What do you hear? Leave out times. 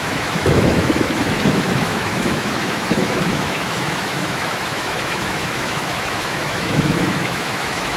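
Heavy rain pouring steadily, streaming off a roof edge, with thunder rumbling: faint low rolls early on.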